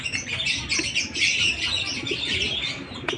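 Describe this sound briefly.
Racing pigeons in a loft: a continuous din of high chirping and twittering.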